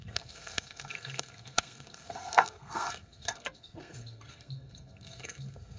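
Small fish splashing and flicking in shallow water in a steel pot, with faint drips and scattered small splashes, the biggest a little under three seconds in.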